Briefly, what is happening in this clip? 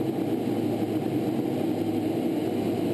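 Steady cockpit drone of a T-38 chase jet in flight: engine and airflow noise, even and unchanging throughout.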